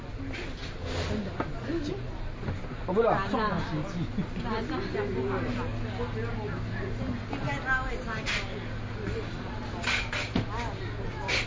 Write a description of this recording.
Walking through the fruit and vegetable market, Binaural recordings, Zoom H4n+ Soundman OKM II